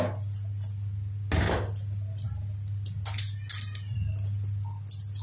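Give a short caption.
Green cardamom pods being cracked open between the fingers.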